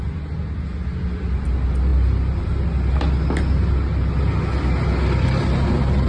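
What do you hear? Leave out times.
Low rumble of passing road traffic.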